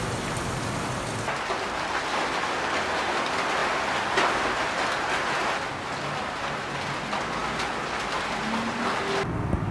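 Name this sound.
rain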